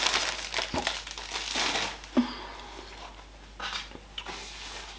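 Clear plastic delivery bag crinkling as it is handled. The crinkling is densest in the first two seconds, then fades to a few short crinkles around four seconds in.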